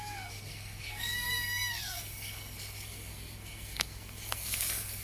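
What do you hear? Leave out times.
Young kittens mewing.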